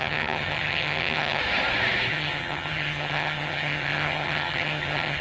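CB radio receiver on 27 MHz sideband: a steady hiss of band noise with faint, garbled distant voices, two steady whistle tones running through it, and a low hum that comes up about one and a half seconds in.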